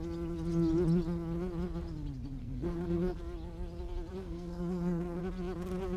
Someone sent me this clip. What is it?
Sound effects > Animals
250831 Gergueil Wasp
Subject : A wasp at the window. Date YMD : 2025 August 31 Location : Gergueil 21410 Bourgogne-Franche-Comté Côte-d'Or France. Sennheiser MKE600 with stock windcover. P48, no filter. A manfroto monopod was used. Weather : A little windy. Processing : Trimmed and normalised in Audacity.